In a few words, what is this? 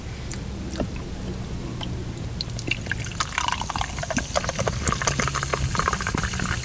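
soft drink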